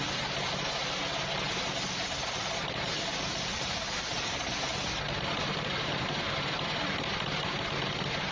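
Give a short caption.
Homemade circular saw table cutting coconut-palm wood over the steady drone of its driving engine.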